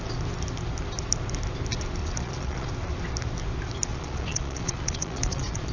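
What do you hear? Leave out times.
Pet rat eating wet stew from a bowl: many small, quick clicks of licking and chewing.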